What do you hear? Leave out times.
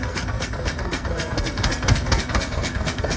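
Fishing boat's engine idling, a steady low rumble with a fast, even throb.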